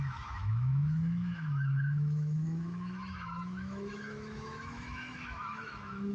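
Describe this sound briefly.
Car engine revving up and down again and again while the tyres squeal in long slides as the car drifts, heard from inside the cabin.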